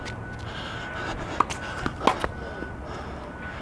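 A tennis ball being hit with a racket: one sharp pop a little over two seconds in, with a few fainter ticks shortly before and after it.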